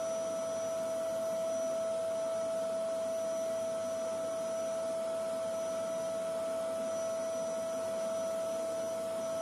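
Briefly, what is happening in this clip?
LG canister vacuum cleaner running steadily with a constant high whine over its rushing airflow while its floor brush is pushed over a tiled floor.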